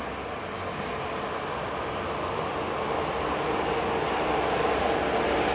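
An Ecco Rail 3E/1 electric locomotive hauling a container train approaches along the track, its rumble growing steadily louder. A steady hum comes through in the second half as it nears.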